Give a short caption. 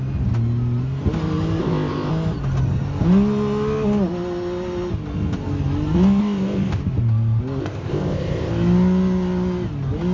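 Side-by-side UTV engine heard from inside the cab.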